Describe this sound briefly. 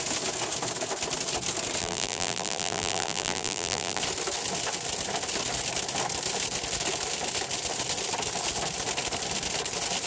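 Hail and heavy rain hitting a car's roof and windshield, heard from inside the car: a loud, dense, steady clatter that never lets up.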